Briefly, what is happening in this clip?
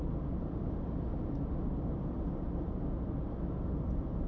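Steady low rumble of a car driving at highway speed, heard inside the cabin: tyre and engine noise.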